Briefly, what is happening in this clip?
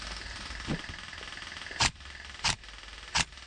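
Airsoft rifle of a Daniel Defense x Geissele build firing single shots.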